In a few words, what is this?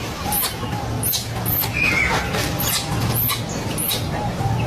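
animal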